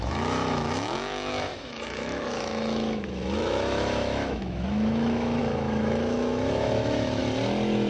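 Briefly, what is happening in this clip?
Formula Offroad hillclimb buggy's engine revving hard on the climb, its pitch rising and falling again and again as the throttle is opened and lifted, with several short dips where it backs off.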